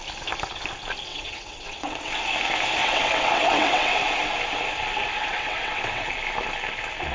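Water pouring in a stream into a large aluminium pot of hot palm oil and onions, a steady splashing hiss. A few light clicks come first; the pour swells about one and a half seconds in and then slowly eases off.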